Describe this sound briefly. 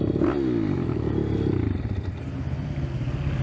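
Pit bike engine running at low revs under the rider.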